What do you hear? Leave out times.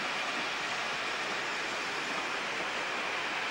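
Steady rushing noise of a train of passenger coaches rolling past the platform as it pulls away behind a distant Class 37 locomotive.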